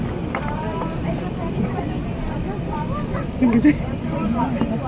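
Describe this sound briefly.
Cabin noise of an Airbus A380 rolling out on the runway after landing: a steady low rumble of engines and wheels.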